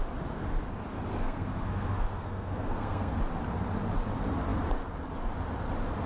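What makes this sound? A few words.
footsteps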